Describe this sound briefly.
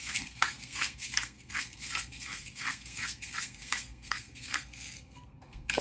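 Hand-twisted pepper mill grinding peppercorns over a bowl.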